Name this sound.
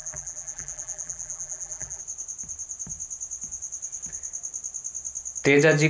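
insect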